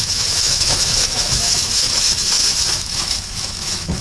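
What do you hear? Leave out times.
Paper takeout packaging and a cardboard food box rustling and crinkling as they are handled and opened.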